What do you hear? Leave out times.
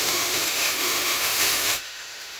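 Handheld electric power tool spinning a velcro sanding disc against jujube wood.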